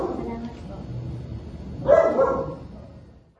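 Two loud, sudden cries, one at the start and another about two and a half seconds later, each trailing off, over a low background murmur.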